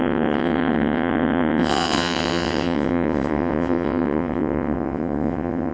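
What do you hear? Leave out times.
An aircraft passing over, its rumble slowly fading as it moves away.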